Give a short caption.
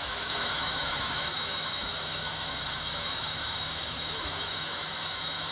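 D51 200 steam locomotive hissing steam steadily, with a thin, steady high whine running through the hiss.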